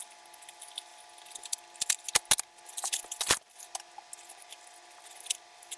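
Scissors snipping open a plastic mailer package, with sharp snips and crinkling of the plastic, the busiest stretch in the middle.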